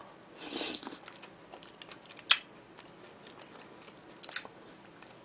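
A person chewing a mouthful of tteokbokki (rice cakes in spicy broth) close to the microphone, with soft wet mouth noises, a brief breathy swell about a second in and two sharp clicks later on.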